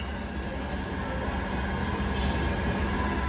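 Steady mechanical rumble of machinery running, loud and unbroken, with a steady low hum in it.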